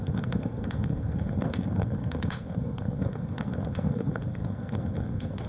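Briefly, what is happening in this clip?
Plimsolls burning on a fire grate: a steady low rush of flame with irregular sharp crackles and pops.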